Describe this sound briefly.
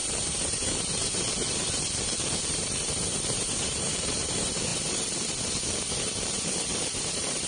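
Horizontal band sawmill sawing through a teak block: a steady, noisy rasp of the blade in the wood with a high hiss.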